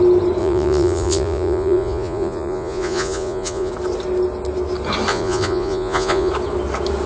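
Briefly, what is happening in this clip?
Light metallic clicks and taps of hand tools on the rocker-arm adjusting screw and locknut of a Honda XL600V Transalp's front cylinder, during a valve-clearance adjustment. A steady hum runs underneath.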